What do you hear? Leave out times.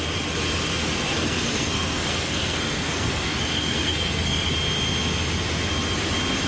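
HOMAG SAWTEQ B-300 panel saw and its workshop machinery running: a steady, even whir of motors and moving air, with a faint high whine over a low hum.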